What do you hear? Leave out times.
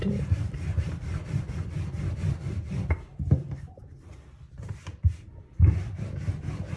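Rolling pin rolling out thin samosa pastry dough: a steady rubbing, broken by several sharp knocks.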